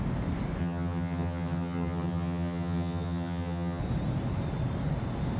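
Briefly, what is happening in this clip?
Wind buffeting the microphone in a steady low rumble, with the faint, wavering whine of a DJI F450 quadcopter's E300 motors and propellers changing speed as it flies.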